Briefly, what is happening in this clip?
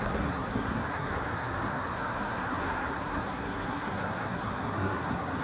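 Steady rumble of city road traffic.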